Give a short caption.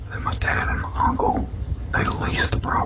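A man whispering continuously, in short phrases with brief pauses, very quietly.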